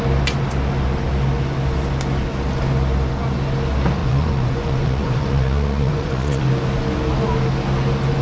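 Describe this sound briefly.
Boat engine idling with a steady hum over a low rumble.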